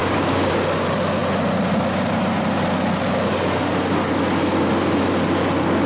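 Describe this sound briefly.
Large irrigation-pump generator engine starting: a few clicks.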